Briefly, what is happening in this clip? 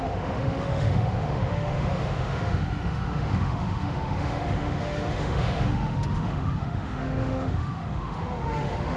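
Police siren wailing.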